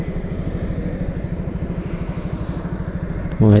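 Motorcycle engine idling with a steady, even low putter.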